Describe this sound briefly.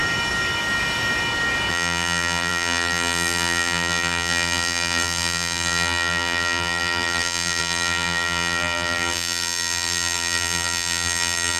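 Union Pacific freight train of covered hopper cars rolling past, wheels running on the rails with a steady rumble.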